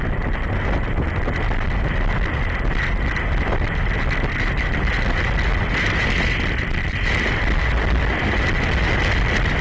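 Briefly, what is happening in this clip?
Wind rushing over the microphone of a camera mounted on a moving motorcycle, a steady loud rumble with the BMW G 650 GS Sertão's single-cylinder engine running underneath.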